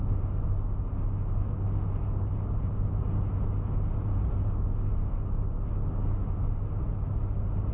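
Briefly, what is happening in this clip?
Steady engine and tyre noise inside a car's cabin cruising at highway speed: a constant low drone with road rumble.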